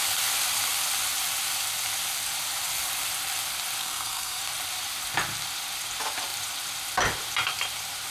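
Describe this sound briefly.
Crushed onion hitting hot oil and cumin seeds in a nonstick wok, sizzling loudly at once and slowly dying down as it fries.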